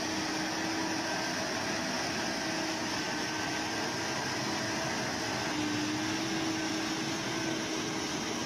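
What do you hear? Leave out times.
Heavy diesel logging trucks loaded with logs running as they crawl past, a steady drone with a held tone that wavers slightly in pitch.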